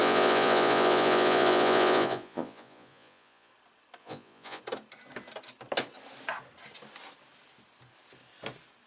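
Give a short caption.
Janome Memory Craft 8200 sewing machine stitching through quilted fabric in two runs.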